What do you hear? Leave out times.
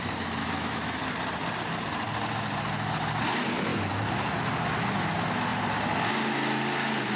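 Monster truck's big-block engine running at high revs, the pitch swinging up and down as the throttle works.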